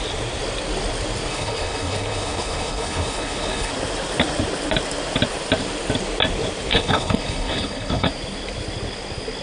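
Jaguar nosing and bumping a trail camera at close range: a run of sharp clicks and knocks, the loudest about six seconds in, over a steady hiss.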